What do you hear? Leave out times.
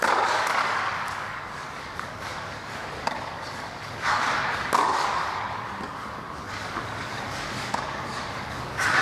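Tennis balls struck with rackets in a practice rally.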